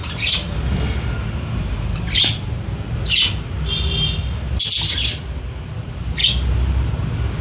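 Small caged pet parrots giving short, scattered chirps and squawks, about six calls, the loudest about four and a half seconds in.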